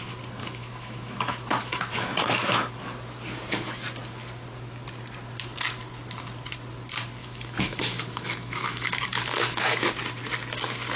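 Plastic shrink wrap on a deck of playing cards crinkling and tearing as it is slit with a small blade and peeled off, in scattered crackles and ticks.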